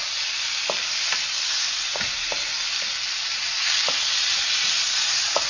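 Sliced onion, garlic and tomato sizzling in hot oil in a metal pan, stirred with a wooden spatula that scrapes and knocks against the pan about once a second.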